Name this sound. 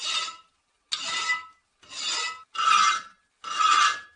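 metal filing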